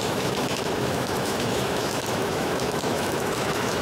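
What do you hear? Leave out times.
Steady rain falling on wet pavement, with many separate drops heard as sharp ticks over a constant hiss.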